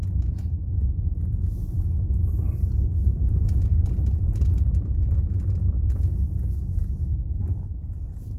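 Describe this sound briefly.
Low, steady rumble of a taxi driving down a rough, narrow mountain road, heard from inside the cabin: tyres and suspension jolting over the uneven surface.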